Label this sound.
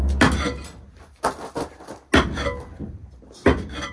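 pickaxe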